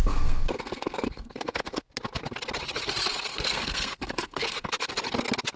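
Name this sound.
scraping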